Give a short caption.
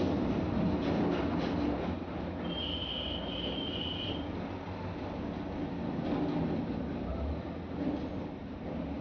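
Steady rumble and hiss of passing vehicles.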